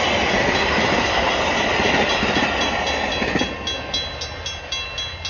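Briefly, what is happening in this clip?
Metra commuter train passing a grade crossing.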